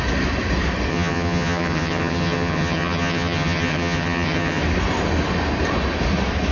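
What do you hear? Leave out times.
Freight train's covered hopper and tank cars rolling past: a steady rumble of steel wheels on the rails.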